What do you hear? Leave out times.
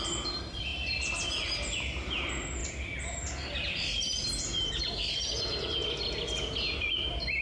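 Morning chorus of several songbirds singing and chirping over one another, with many short, quick phrases overlapping throughout. A steady low rumble runs underneath.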